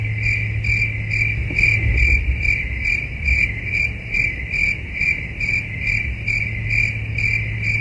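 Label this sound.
insect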